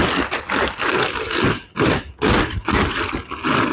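Thick plastic wrapping on a foam mattress crinkling and rustling in a quick run of irregular bursts as it is pulled and peeled off the mattress.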